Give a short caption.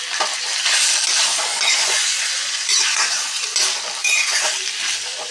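Crushed green peas and potato pieces sizzling in oil in an iron kadhai, stirred with a metal spatula that scrapes and clinks against the pan several times.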